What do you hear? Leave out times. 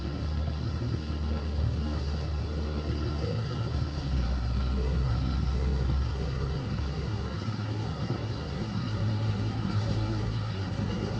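Steady road noise inside a moving car: a low engine hum under tyre noise.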